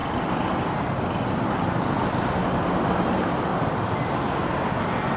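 Steady roadside traffic noise: vehicle engines running nearby, with no sudden events.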